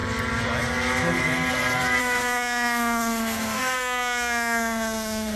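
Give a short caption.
Engines of two large radio-controlled biplanes, 110-inch Muscle Bikes, flying together as two steady engine tones close in pitch.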